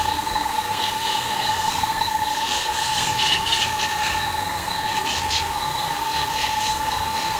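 A steady high insect drone, with small birds chirping in scattered calls over it, busiest about three to four seconds in.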